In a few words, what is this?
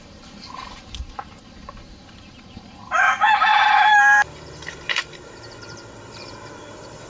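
rooster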